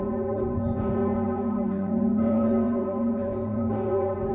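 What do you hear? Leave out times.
The large Osanna bell of the Nikolaikirche, bell 1, tuned to g°, swinging and ringing on its own. Its clapper strikes at a slow, even rhythm, and each stroke renews a long ringing tone over a deep hum.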